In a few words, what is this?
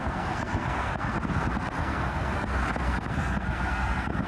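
road traffic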